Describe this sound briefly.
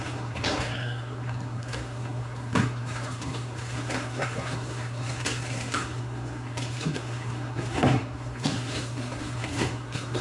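Unboxing by hand: plastic wrapping crinkling and rustling, with scattered sharp clicks and knocks as parts are taken out of a cardboard box. A steady low hum runs underneath.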